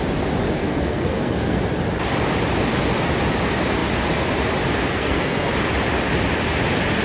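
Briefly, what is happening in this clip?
Ocean surf on a rocky sand beach: a steady rush of waves breaking and foam washing up the shore.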